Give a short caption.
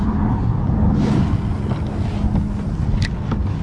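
Steady low hum of the kayak's Minn Kota electric motor.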